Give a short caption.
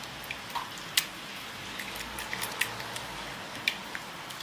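Silicone spatula mashing and stirring soft butter pieces into oil in a wooden bowl: soft squishing with scattered light clicks.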